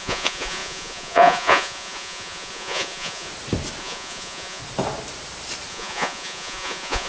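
Ceramic knocks and clinks inside an electric kiln as fired pieces and kiln furniture are handled and lifted out: a string of sharp knocks, the loudest pair about one and a half seconds in.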